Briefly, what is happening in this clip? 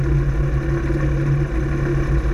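Aerolite 103 ultralight's engine running steadily while the aircraft taxis on the ground.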